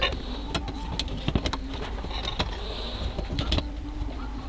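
Light clicks and taps of hands handling a set-top box's circuit board in its sheet-metal chassis, with one sharper click about three-quarters of the way through, over a faint steady hum.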